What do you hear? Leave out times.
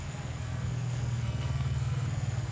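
A steady low hum.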